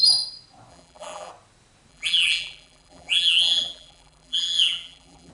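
African grey parrot whistling and calling: a string of five or six short whistles and chirps about a second apart. Several glide in pitch, and one longer whistle comes about halfway through.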